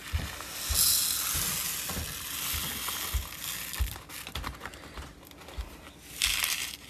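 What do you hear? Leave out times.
Diamond painting AB resin drills poured from a plastic baggie into a small clear plastic storage pot.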